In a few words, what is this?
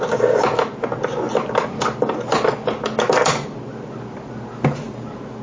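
miniature vending machine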